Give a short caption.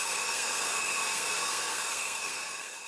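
Electric hand mixer beating cake batter, its motor running with a loud, steady high whine.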